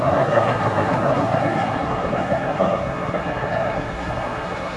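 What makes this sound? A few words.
tram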